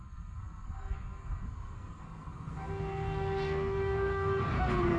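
Train horn: a short toot about a second in, then a long blast that drops to a lower pitch near the end, over the growing rumble of the train running past.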